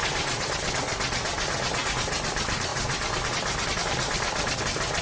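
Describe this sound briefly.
Power tool driving screws, running with a steady, rapid rattle.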